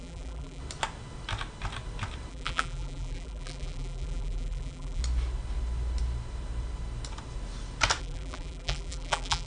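Computer keyboard keys and mouse buttons clicking at irregular intervals, a dozen or more sharp clicks over a faint low steady hum.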